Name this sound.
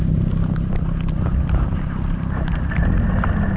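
snowmobile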